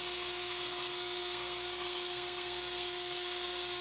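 Belt grinder running steadily: an even hiss of the abrasive belt with a constant whine underneath, as G10 handle pins are ground flat against the platen.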